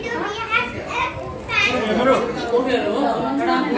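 Background chatter of several people, children's voices among them, talking and calling out.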